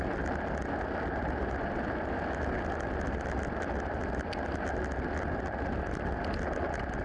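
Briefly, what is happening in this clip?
Mountain bike rolling along a gravel track, heard from a camera riding with it: a steady loud rush of wind and tyre noise, with small clicks and rattles scattered through it.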